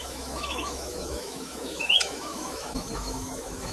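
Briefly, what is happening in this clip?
Scattered light clicks and taps of a white plastic radio-cassette-player housing being handled and pried apart, with faint bird calls in the background.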